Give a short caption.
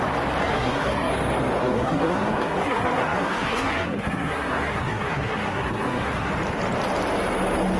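Busy road traffic: a steady stream of cars driving past close by, with tyre noise and engine hum and no break.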